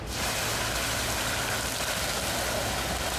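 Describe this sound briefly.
Sausages sizzling in a frying pan over a Swedish torch, a fire burning inside a split log, as a steady frying hiss.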